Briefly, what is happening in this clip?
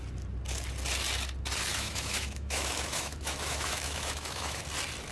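Tissue paper rustling and crinkling as hands lift and fold back the wrapping inside a gift box. The rustle comes and goes unevenly over a steady low hum.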